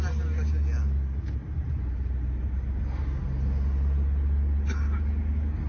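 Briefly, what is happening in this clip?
Road and engine noise of a moving car heard from inside the cabin.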